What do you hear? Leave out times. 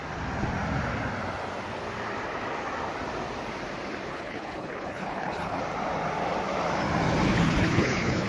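Street traffic passing, a steady mix of car engines and tyres on the road.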